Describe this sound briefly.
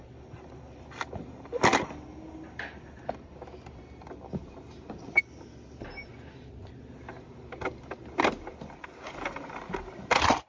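Irregular plastic clicks, knocks and rattles of a small toy vehicle being handled and moved about, with a few sharper knocks standing out.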